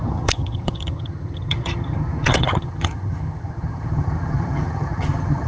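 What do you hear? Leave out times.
Covered wok steamer on a gas burner, heat on: a steady low rush of flame and simmering water. A few sharp clicks and taps scattered through it.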